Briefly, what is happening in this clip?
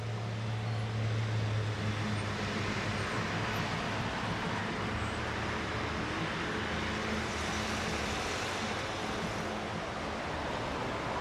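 Road traffic: passing cars giving a steady wash of engine and tyre noise.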